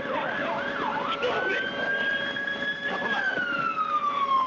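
Emergency vehicle sirens: a fast yelp of quick up-and-down sweeps in the first second, then a long wail that rises, holds steady, and slowly falls in pitch.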